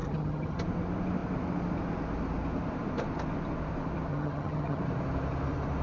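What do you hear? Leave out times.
Diesel engine of a MAN TGS 33.480 tractor unit heard from inside the cab while driving, a steady low drone with road noise, its note shifting as the truck pulls away and accelerates.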